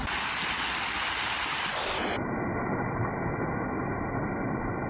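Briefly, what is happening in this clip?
Water from an ornamental fountain's jets splashing into its stone basin.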